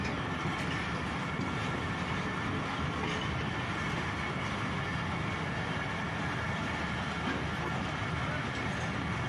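Passenger train coaches running along the track, a steady, even rumble and rush of wheels on rails, heard through an open coach window.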